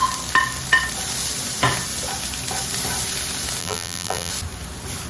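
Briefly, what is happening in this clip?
Cubed tofu sizzling as it fries in oil in a ceramic-coated frying pan.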